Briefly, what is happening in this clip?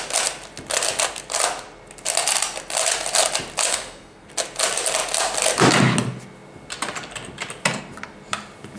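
F-II speedcube being turned fast by hand: long runs of rapid plastic clicking and clacking from the cube's layers, with a few sharp thumps from hands coming down on the table and the timer.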